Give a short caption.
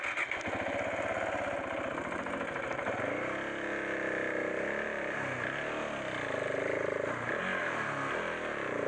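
KTM 690 Enduro R's single-cylinder engine revving up and down under load while riding over rocky ground, its note rising and falling again and again.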